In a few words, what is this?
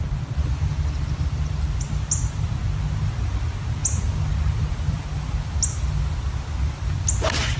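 golf club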